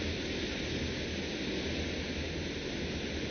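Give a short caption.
Steady rushing noise of wind and water at the bow of a slowly moving cruiser, with the low rumble of its Mercruiser 7.4 inboard engine underneath.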